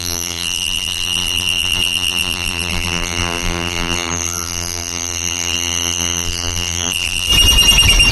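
Outdoor nature ambience: a loud, high, fast-pulsing buzz swells in two long spells, about half a second in and again past the middle, with a weaker stretch between and a few short bird chirps.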